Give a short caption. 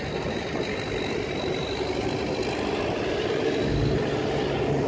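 Steady drone of river-boat engines, with wind and rushing water from a boat under way.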